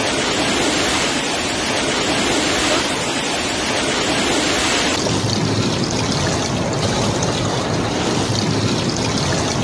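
Flash floodwater rushing in a torrent down a street, a loud steady rush of water. About halfway through the sound changes suddenly to a duller, deeper rush.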